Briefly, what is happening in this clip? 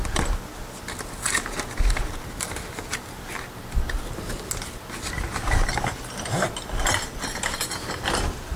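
Metal parts of a Hubbell Raco ceiling fan brace kit being unpacked: the kit's box handled, and the steel brace bar, bracket and metal box clicking, clinking and rattling as they are pulled out and set down on a wooden board.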